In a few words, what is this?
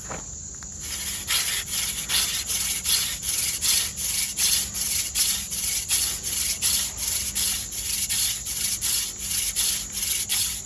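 hand drill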